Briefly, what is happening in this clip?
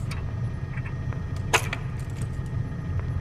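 A low steady hum.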